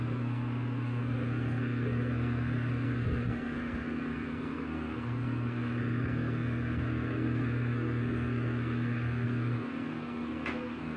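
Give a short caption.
A steady machine hum over a hiss.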